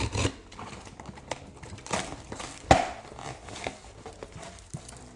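A box cutter scrapes along the packing tape of a cardboard shipping box, with scattered knocks and clicks as the box is handled and its flaps pulled open. One sharp knock about two and a half seconds in is the loudest.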